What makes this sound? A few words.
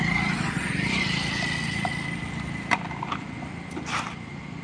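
motorcycle, ladle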